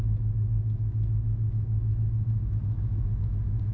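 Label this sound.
car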